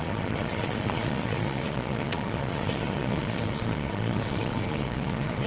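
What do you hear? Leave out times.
Car engine and road noise heard from inside the cabin while driving slowly.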